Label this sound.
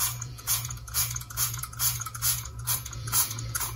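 spray bottle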